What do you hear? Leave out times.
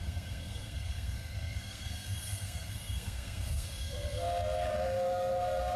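Steam locomotive No. 89, a 2-6-0, standing with a low steady rumble and hiss of steam.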